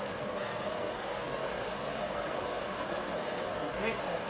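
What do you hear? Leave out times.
Steady blowing noise of a fan or air handler running throughout.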